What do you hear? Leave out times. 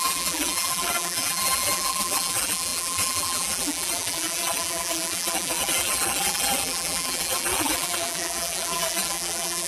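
High-speed router spindle on a Panasonic robot arm trimming a moulded plastic part: a steady, loud machine noise with a whine whose pitch shifts slightly as the cut goes on, and a few short sharp ticks.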